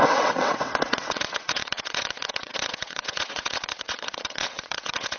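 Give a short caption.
Barrel fountain firework spraying sparks.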